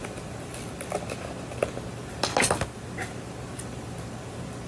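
Light clicks and rustles of hands peeling and pressing vinyl letter stickers onto a canvas, with one sharp tap about halfway through.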